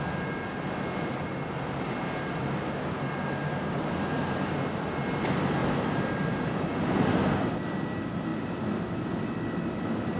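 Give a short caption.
Thibaut stone bridge saw running.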